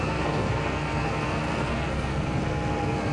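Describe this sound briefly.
John Deere 8100 tractor's six-cylinder diesel engine running steadily under way, heard from inside the cab: an even drone with a faint steady whine above it.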